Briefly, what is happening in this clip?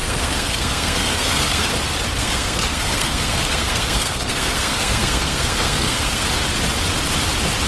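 Heavy rain pelting a car's windshield and roof, heard from inside the moving car, over a steady low rumble.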